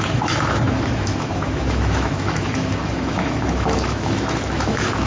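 Dal kulambu simmering and bubbling in a clay pot, with a metal ladle knocking and scraping against the pot as drumstick leaves are stirred in. There is a louder clatter about half a second in and lighter knocks later.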